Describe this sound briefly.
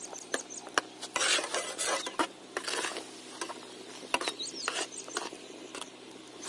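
Bar soap boiling in water in an iron kadai over a wood fire: a steady run of small pops and crackles from bursting bubbles and burning wood.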